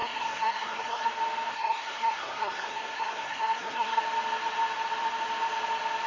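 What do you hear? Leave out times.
SS-SM05 table-top enameled wire stripping machine running: its electric motor spins the conical fiberglass stripping wheels with a steady whir and a constant high-pitched whine.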